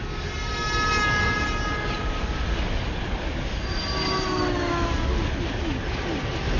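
Train racing through a tunnel: a deep rumble with high, screeching wheel squeals, some squeals falling in pitch about four seconds in.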